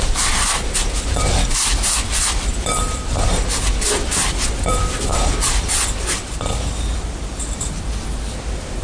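Hands rubbing damp rice flour between the palms in a glass bowl, a quick series of gritty rustling strokes that grow softer about two-thirds of the way through. It is the moistening step for rice cake (seolgi), rubbing strawberry purée into the rice flour.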